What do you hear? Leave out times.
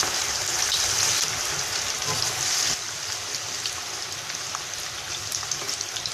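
Punugulu (balls of idli-dosa batter) deep-frying in hot oil in a kadai: a steady sizzle with scattered crackles and pops.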